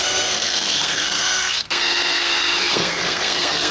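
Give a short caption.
Cordless drill running at speed, boring holes through a trim strip.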